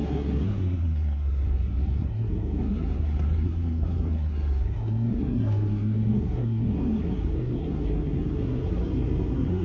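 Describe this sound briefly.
Side-by-side UTV engine running on the trail, its revs rising and falling again and again under a steady low rumble.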